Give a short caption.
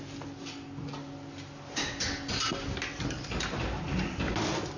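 Irregular knocks, clicks and rustles of footsteps and handling as a camera is carried on foot.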